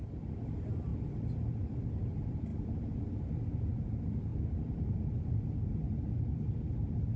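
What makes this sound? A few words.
airliner cabin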